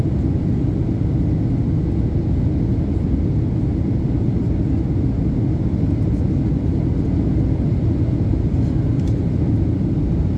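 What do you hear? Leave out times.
Airliner cabin noise: a steady low rumble of engines and airflow, heard from inside the plane.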